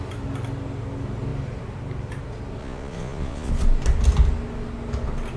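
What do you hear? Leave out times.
Computer keyboard typing: scattered key clicks.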